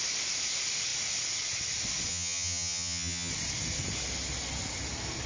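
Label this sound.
pressure washer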